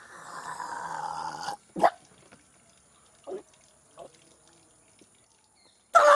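A man's loud cry with a wavering pitch, like a howl, starting near the end, after a rough hissing noise that lasts about a second and a half near the start.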